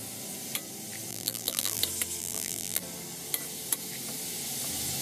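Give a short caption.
Beef shank sizzling in oil with garlic in a stainless steel wok, while a metal ladle scrapes and clinks against the pan several times as the meat is turned.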